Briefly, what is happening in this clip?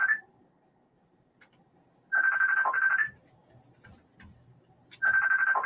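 Phone ringing with an incoming call.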